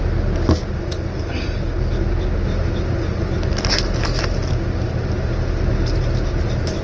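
A steady low mechanical hum, with a single sharp knock about half a second in as a plastic iced-drink cup is set down, then light crackling and clicks around three and a half seconds in.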